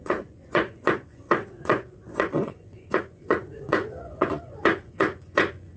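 Kitchen knife slicing garlic cloves on a plastic cutting board: a steady run of sharp knife strikes on the board, a little over two a second.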